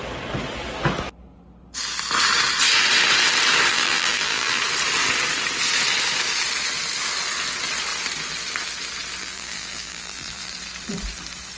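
Smoking-hot oil poured from a wok over boiled beef topped with dried red chilies, Sichuan peppercorns and cilantro, sizzling as it hits the spices. The sizzle starts about two seconds in, is loudest at first and slowly dies away; a few light clicks come before it.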